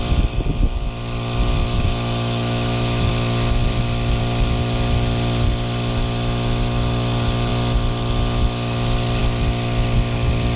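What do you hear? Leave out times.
Small outboard motor on a fishing kayak running steadily at constant pitch while under way.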